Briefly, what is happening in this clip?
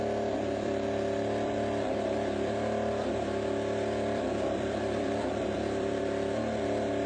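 Yamaha YZR-M1 racing motorcycle's inline-four engine running steadily.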